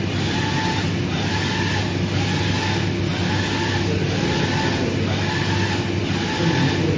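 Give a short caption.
UV flatbed printer printing.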